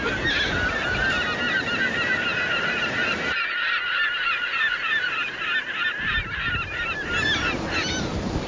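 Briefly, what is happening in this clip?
A flock of birds calling, many short repeated calls overlapping in two long bouts, over a loud rushing sound of surf.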